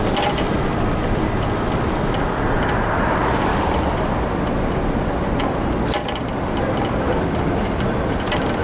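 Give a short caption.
Steady road and traffic noise heard from a moving bicycle on a city street, dotted with scattered sharp clicks and rattles.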